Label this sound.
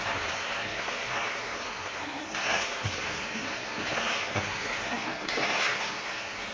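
splashing water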